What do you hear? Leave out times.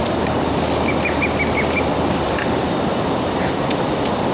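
Long-tailed tits giving thin, very high-pitched short calls, scattered throughout, over a steady hiss of forest ambience.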